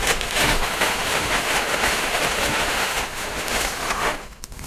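Thin clear plastic packaging crinkling and rustling as it is handled and opened by hand, a dense crackle that stops about four seconds in.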